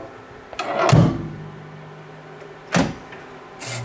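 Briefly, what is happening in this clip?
Scattered knocks and clatters of a metal tray and pan being handled and slid into a countertop air fryer oven, its door and dials worked.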